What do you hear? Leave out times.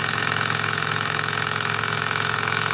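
PM Research Peanut Rider Stirling engine running steadily on its first run, an even, unchanging mechanical running sound of the flywheel and pistons.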